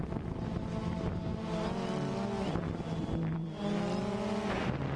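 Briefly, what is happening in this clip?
DJI Phantom 2 quadcopter's four electric motors and propellers whining, heard from on board. The pitch rises and falls as the drone manoeuvres, with a few abrupt breaks.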